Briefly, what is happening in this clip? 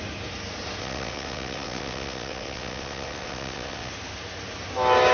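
Norfolk Southern diesel locomotive approaching with a steady low rumble.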